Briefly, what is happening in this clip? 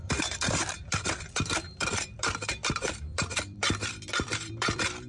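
A metal spade digging into soil and brick rubble at the foot of a brick wall.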